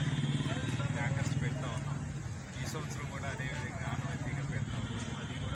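An engine running steadily with a low, fast-pulsing hum, under people talking.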